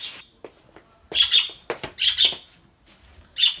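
Caged pet birds chirping: four short bursts of high calls, about a second apart.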